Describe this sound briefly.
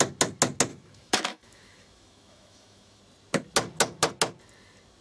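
Small hammer tapping with light, quick blows: a single knock, a run of about six taps, another knock.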